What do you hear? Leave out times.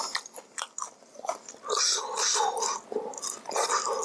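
A person chewing and biting food.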